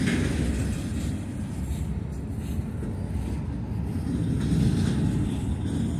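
Freight cars rolling past on steel wheels: a steady low rumble of wheels on rail, with a few brief higher-pitched sounds now and then.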